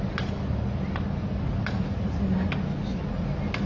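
A series of sharp clicks, about one a second, over a steady low outdoor hum.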